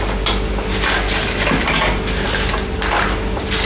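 Crisp fried crostoli pastries being picked up and turned over by hand on a metal baking tray: light, scattered rustles and clicks.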